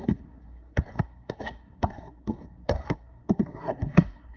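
A metal spoon tapping and scraping against a bowl and a plastic blender cup as pomegranate seeds are spooned in: an irregular series of sharp taps and clinks, a few a second.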